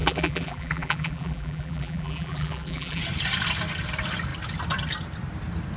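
Pieces of cut potato dropped into a pot of water, a series of small plops and splashes with a burst of splashing about two and a half to four and a half seconds in.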